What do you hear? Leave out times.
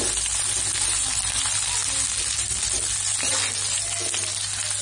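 Diced tempeh and ground chili paste sizzling in hot oil in a wok, stirred with a spatula that gives a few sharp scrapes and taps against the pan.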